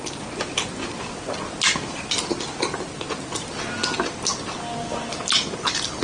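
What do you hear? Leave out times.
Close-up chewing and biting of crispy fried chicken skin and adobo chicken gizzards and liver, with irregular sharp crunches throughout.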